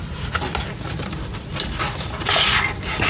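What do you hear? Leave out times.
Plastic wrapping and cardboard packaging crinkling and rustling as they are handled, in a series of irregular bursts with a few sharp taps among them.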